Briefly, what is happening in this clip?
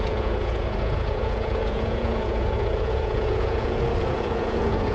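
A 1939 Fordson Model N's 4.4-litre four-cylinder petrol/TVO engine runs steadily under load as the tractor pulls a two-furrow trailed plough through the ground.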